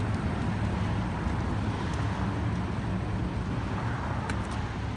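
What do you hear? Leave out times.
A fire engine's diesel engine idling with a steady low rumble.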